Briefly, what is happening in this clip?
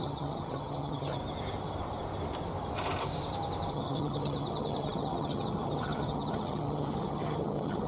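Common kingfisher giving a few short, sharp threat calls in a territorial dispute with another kingfisher.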